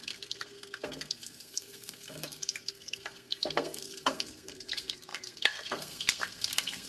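Whole jalapeño peppers searing in hot oil in a sauté pan: steady sizzling with many sharp crackles and pops of spitting oil. There are a few soft knocks as the chiles are laid in and turned with metal tongs.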